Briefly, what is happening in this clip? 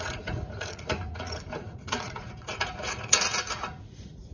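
Hand socket ratchet clicking in repeated short bursts as the exhaust bolts are backed out of the generator engine's exhaust port.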